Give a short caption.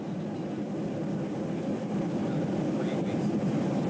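Steady low engine drone, gradually fading up.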